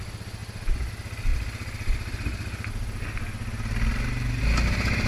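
ATV engine running at low speed with a few bumps early on. Near the end it revs up louder, as the quad climbs the loading ramps into a pickup bed.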